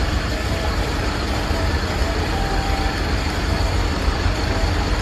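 Double-decker coach's diesel engine running with a steady low rumble as the coach drives slowly off.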